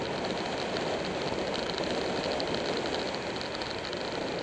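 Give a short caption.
Steady wind rush over the microphone mixed with a motorcycle engine droning at a constant cruising speed on the open road.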